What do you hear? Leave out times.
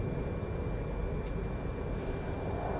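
Shinkansen bullet train accelerating away from a station, heard from inside the passenger cabin.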